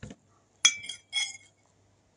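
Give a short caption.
Metal spoon clinking and scraping against a stainless steel bowl while eating, in three bursts.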